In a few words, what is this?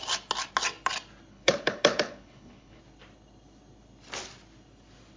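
spoon scraping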